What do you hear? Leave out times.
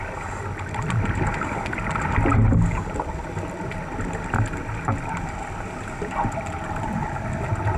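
Underwater sound picked up through a camera housing on a scuba dive: a steady low rumble with scattered faint clicks.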